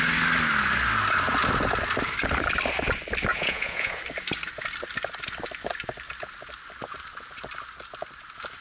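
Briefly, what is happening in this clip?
Powered paraglider trike's engine and propeller running.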